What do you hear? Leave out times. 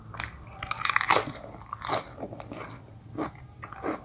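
Close-miked chewing and crunching of crisp raw lettuce leaves and fresh herbs in a wrap.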